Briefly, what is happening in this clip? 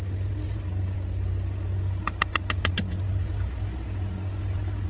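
A vehicle engine idling steadily underneath.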